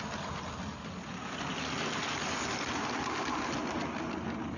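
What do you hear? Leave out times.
Lego toy trains running on plastic track, their motors and wheels making a steady rattle.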